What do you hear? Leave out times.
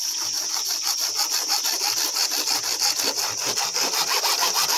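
A bare hacksaw blade held in the hand saws through a white PVC water pipe in rapid back-and-forth strokes.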